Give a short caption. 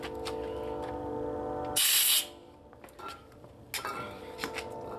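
Compressed-air blow gun blasting air into a freshly tapped threaded bolt hole to clear out chips and solvent, in three bursts.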